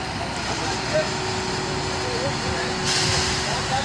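A 140-ton railway crane's engine running steadily as it holds a wagon up on its slings, with a sharp hiss of released compressed air lasting about half a second, about three seconds in.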